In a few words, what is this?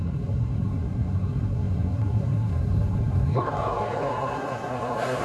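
train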